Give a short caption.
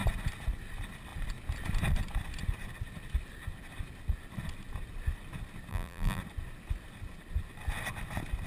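Bicycle ridden over rough ground, heard close up: an irregular run of jolts and rattles.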